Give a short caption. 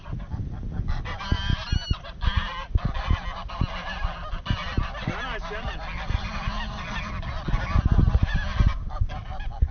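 A flock of domestic geese honking over and over as they crowd round to be fed.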